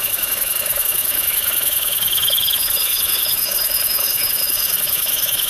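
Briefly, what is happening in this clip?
Night-time woodland with animal calls repeating.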